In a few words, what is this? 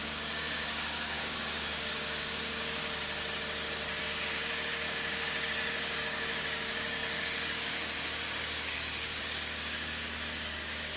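car engine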